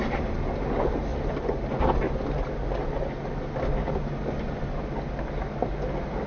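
Jeep Wrangler Rubicon engine running steadily at low revs as it crawls over a rocky trail, with scattered knocks and rattles from the tyres and body working over the rocks.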